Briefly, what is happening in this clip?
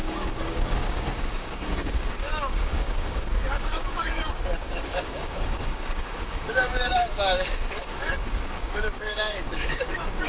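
A Corvette's 6.2-litre V8 pulling hard under acceleration, heard from inside the cabin.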